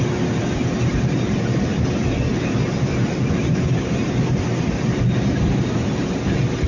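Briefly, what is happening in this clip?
Steady drive noise of a vehicle cruising on a wet highway, heard from inside the cab: an even low rumble of engine and tyres with a faint steady hum.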